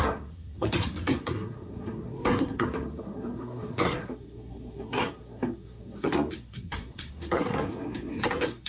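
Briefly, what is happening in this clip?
Pool balls clacking on a bar-size pool table.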